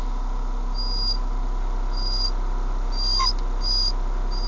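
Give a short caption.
Car moving slowly, heard through a dashcam microphone in the cabin as a loud steady low drone.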